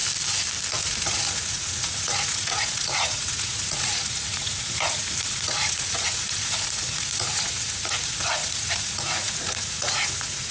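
Sliced onions, ginger and garlic sizzling in coconut oil in a nonstick frying pan, while a metal spoon stirs and scrapes across the pan in short, irregular strokes.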